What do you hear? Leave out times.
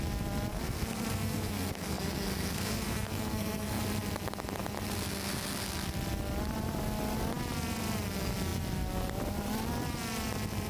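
Quadcopter drone's electric motors and propellers whirring close to the microphone, the pitch swooping up and down again and again as the motors change speed.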